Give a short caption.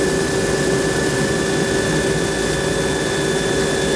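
Steady engine drone of the survey aircraft, heard from inside the cabin, with a constant mid-pitched hum and a fainter high whine.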